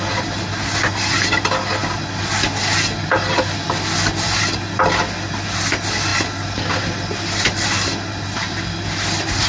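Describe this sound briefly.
A long, thin wooden rolling pin rolling out flatbread dough on a wooden board: soft rubbing with irregular light wooden clicks and taps as the pin is pressed, turned and set down.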